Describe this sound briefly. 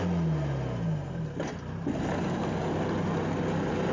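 Kubota DC70 combine harvester's diesel engine running close by.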